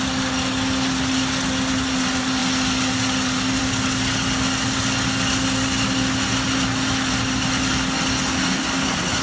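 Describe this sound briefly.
Claas self-propelled forage harvester and New Holland tractor running together at working speed while chopping maize, a loud, steady machine drone with a constant low hum.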